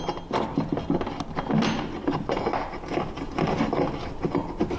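Small bolt hardware clicking and scraping against a metal mounting bracket as a bolt with washers is started by hand: a string of irregular light clicks and taps.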